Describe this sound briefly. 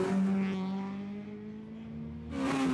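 Modified cars revving hard and spinning their tyres in burnouts and launches, one after another, with tyre squeal.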